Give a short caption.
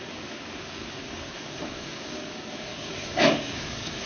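Steam hissing from an Austerity 0-6-0 saddle tank locomotive.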